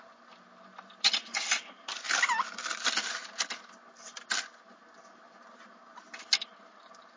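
Handling noises at a wire cage: scattered clicks, clinks and rustles as a hanging food toy is fitted to the cage, with a short squeak about two seconds in.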